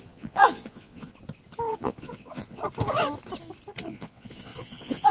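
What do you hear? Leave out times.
Domestic hens clucking while they feed.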